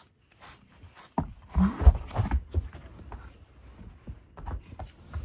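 Soft thumps and rustling close to the microphone, bunched about one and a half seconds in, then faint scattered clicks.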